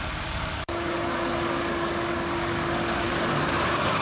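Road vehicle noise: engines running with a steady hum, broken by a short dropout about a second in. Near the end the engine and road noise grows louder as a vehicle approaches.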